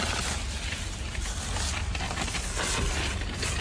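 A bite into a crispy fried chicken sandwich and chewing, with paper and plastic food packaging rustling and a few short crisp crackles, over a steady low hum in the car.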